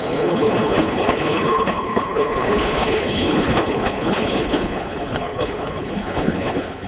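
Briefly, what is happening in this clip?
A JR Kyushu 415-series electric train rolls slowly past over curved pointwork, its wheels clattering over rail joints with short high wheel squeals.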